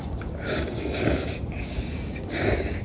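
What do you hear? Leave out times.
Instant ramen noodles slurped from a metal pot with chopsticks, in several short noisy slurps.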